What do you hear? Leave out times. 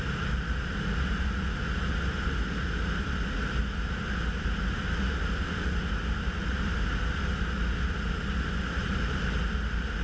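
Tanarg air trike's engine and pusher propeller running steadily in cruise flight.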